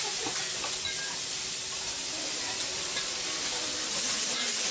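Food sizzling on a hot teppanyaki steel griddle, with a few light clicks. About four seconds in, liquid poured from a bottle onto the shredded vegetables sets off a sudden, louder hissing sizzle.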